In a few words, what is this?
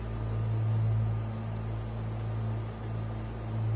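hum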